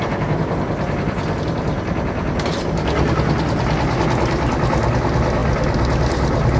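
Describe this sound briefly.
Electrolux LM13Q top-load washing machine running with its basket spinning.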